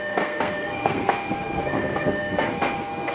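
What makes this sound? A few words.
train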